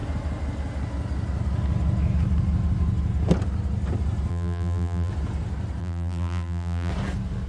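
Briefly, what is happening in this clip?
Subaru EJ25 2.5-litre flat-four boxer engine idling steadily through an unequal-length header and a straight-through muffler, giving a low, even pulsing exhaust note.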